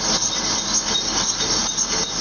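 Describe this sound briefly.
Tractor-drawn John Deere 560M round baler running with a steady high-pitched squealing hiss.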